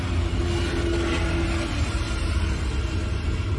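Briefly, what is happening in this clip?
Steady low rumble with a faint hiss over it, unbroken background noise with no distinct events.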